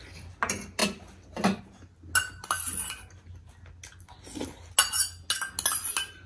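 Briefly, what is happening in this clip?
A stainless-steel spoon clinking and scraping against a small steel bowl as the last pork momo and its sauce are scooped out and eaten, with eating sounds in between. The clinks come irregularly.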